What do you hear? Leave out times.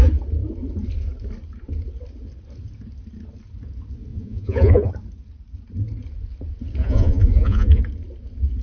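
Muffled underwater noise from a phone filming while snorkeling: a steady low rumble of water moving against the microphone.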